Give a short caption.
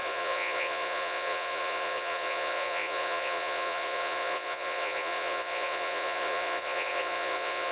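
2x72 belt grinder running steadily with a workpiece held against the abrasive belt, a constant motor hum and grinding hiss.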